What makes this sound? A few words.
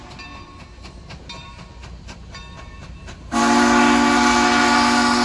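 steam train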